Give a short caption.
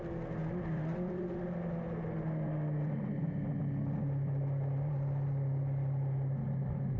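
Yamaha XJ900N's air-cooled inline-four engine running hard on track.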